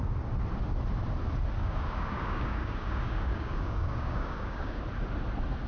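Wind rushing over the camera microphone while riding a bicycle, with a passing vehicle swelling up and fading away in the middle.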